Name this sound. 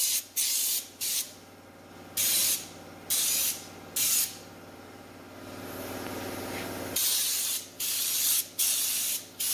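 spray gun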